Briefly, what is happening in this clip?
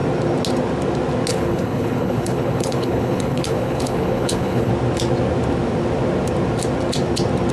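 Maru Nano 15 mm 3x3 puzzle cube being turned quickly during a speedsolve: irregular sharp plastic clicks, some in quick runs, over a faint steady hum.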